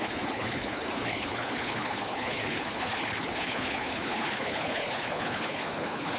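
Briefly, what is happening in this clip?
Automatic car wash running: a steady rush of water spraying from the shower nozzles onto a car, with the rotating brushes scrubbing, unbroken throughout.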